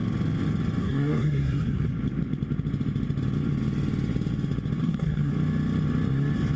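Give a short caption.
Antique Ski-Doo snowmobile's two-stroke engine running steadily under way, with a few brief dips and rises in pitch as the throttle changes.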